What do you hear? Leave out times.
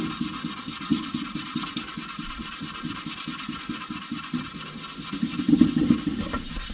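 Hand-sanding an aluminium radiator tank with 2000-grit sandpaper: steady back-and-forth rubbing strokes of paper on metal, taking off acid stains.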